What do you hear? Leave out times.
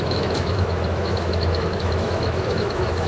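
A 15-inch gauge miniature train running steadily, heard from a passenger carriage: wheels on rail over the diesel locomotive's 2-litre Perkins engine, a steady low hum with a faint, fast high pulsing on top.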